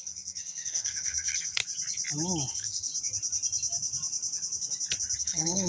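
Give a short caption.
Steady, high-pitched chirring of insects.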